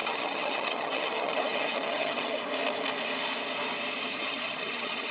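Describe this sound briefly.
Blow torch flame hissing steadily as it scorches a pile of popcorn kernels on aluminium foil.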